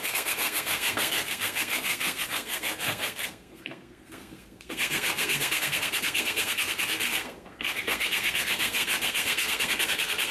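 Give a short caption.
Stiff-bristle brush scrubbing a sneaker sole wet with acetone in rapid back-and-forth strokes, working the old glue off. The strokes come in runs.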